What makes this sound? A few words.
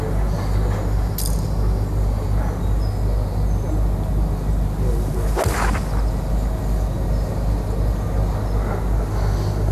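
golf shot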